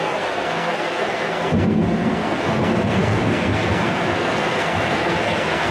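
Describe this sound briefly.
Heavy rain falling on a corrugated zinc roof and on the leaves of a pucuk merah shrub, a steady, even hiss.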